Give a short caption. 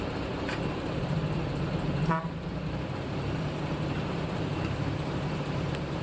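Heavy diesel engines of earthmoving machinery running steadily under load.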